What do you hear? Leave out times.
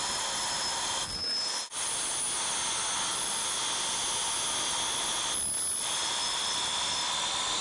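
Handheld electric circular saw starting up at full speed and cutting through a wooden broom-head block, its blade running into the metal staples that hold the bristles.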